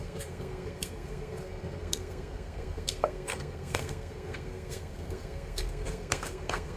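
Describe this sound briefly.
Metal spoon clicking and scraping against a plastic takeaway tray, with eating sounds, over a steady low room hum.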